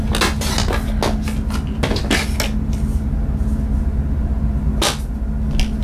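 Sliding-blade paper trimmer cutting cardstock: a run of clicks and paper rustles as the blade carriage is drawn along the rail and the card is moved, then one sharp click about four and a half seconds in.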